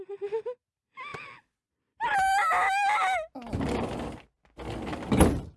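A young woman's wordless vocal sounds: a few short high-pitched squeaks, then a louder, longer squeal wavering up and down in pitch, followed by two longer breathy sounds.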